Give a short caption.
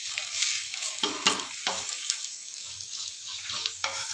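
A thin rice-and-lentil batter crepe sizzles quietly in an oiled pan. A wooden spatula scrapes under it a few times to loosen it for flipping.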